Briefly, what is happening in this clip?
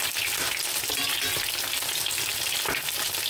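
Breaded fish fingers frying in hot oil in a stainless steel pan: a steady crackling sizzle, with a few sharp clicks of the spatula against the pan as they are turned.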